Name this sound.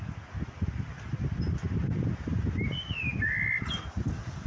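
blackbird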